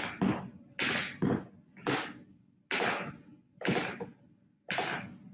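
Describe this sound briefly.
Spoon folding oat flour into whipped egg whites in a plastic mixing bowl, each stroke scraping through the batter against the bowl.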